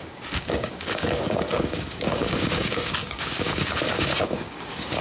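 Cornstarch-coated boiled potato strips tossed in a glass bowl: a quick, irregular run of soft knocks and shuffling as the strips tumble, with a sharp click right at the start.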